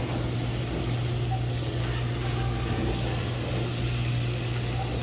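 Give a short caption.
Fish fillets sizzling steadily in hot butter and oil in a cast-iron skillet as they are turned over with tongs, over a constant low hum.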